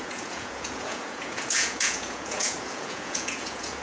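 Crisp fuchka (pani puri) shells cracking as they are broken open by hand: several short crackling snaps, the two loudest a little under two seconds in.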